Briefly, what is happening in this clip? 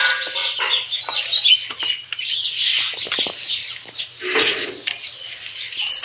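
Birds chirping and calling throughout, with occasional sharp knocks from a wooden rolling pin rolling out roti dough on a wooden board.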